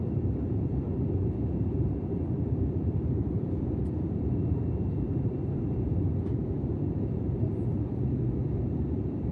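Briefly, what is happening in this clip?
Steady cabin noise of a jet airliner in flight, heard from a seat beside the wing-mounted turbofan engine: an even low rumble and rush of air, with a faint thin high tone held through most of it. The aircraft is descending toward landing.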